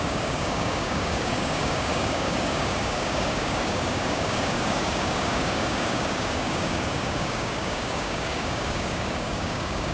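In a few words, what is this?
ocean waves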